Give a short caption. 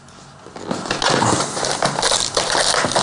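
Plastic and foil packaging of a Panini Limited football card box and its packs crinkling and tearing as it is opened by hand. The crackling comes in bursts separated by brief pauses.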